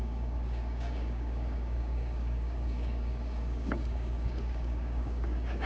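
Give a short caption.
Kitchen knife cutting through sheets of fish cake on a cutting board: a few knocks of the blade on the board.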